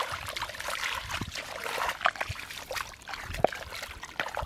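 Shallow muddy water splashing and trickling as hands and bare feet work through it, with many small wet clicks and squelches.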